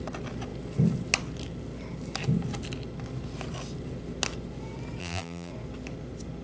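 A plastic scoop digging and scraping through a cup of crumbly, granular toy filling: faint gritty crunching, with a few sharp plastic clicks and soft low thumps.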